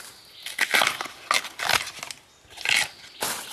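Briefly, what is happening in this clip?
Tough husk sheaths being torn off fresh bamboo shoots by hand.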